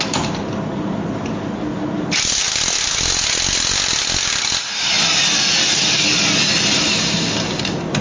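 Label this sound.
impact wrench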